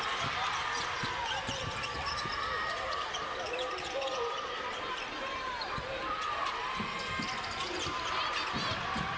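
A basketball being dribbled on a hardwood court, with short knocks of the ball and repeated sneaker squeaks, over a steady background of arena noise.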